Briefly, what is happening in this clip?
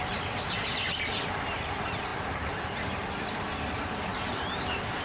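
Outdoor bird calls: a burst of many short chirps and calls over a steady low background hum.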